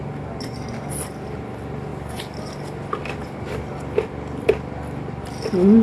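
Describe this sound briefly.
Close-up eating sounds: chewing and mouth noises with scattered light clicks and taps, as a fork works in a glass dish.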